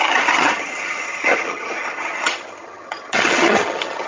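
Box cutter slitting the packing tape on a cardboard box, and the box being handled, with scattered knocks and a louder cardboard rustle a little after three seconds in.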